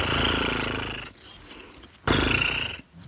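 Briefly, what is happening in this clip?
A horse snorting: four breathy blows through the nostrils with a fluttering rattle.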